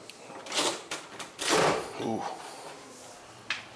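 A refrigerator door being pulled open, its tight seal breaking: a few short scuffs, then the loudest burst, a sudden whoosh as the door comes free, a little under two seconds in.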